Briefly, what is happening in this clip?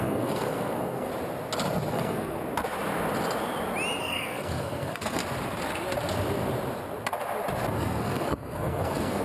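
Skateboard wheels rolling loudly and continuously over a smooth skatepark floor and ramps.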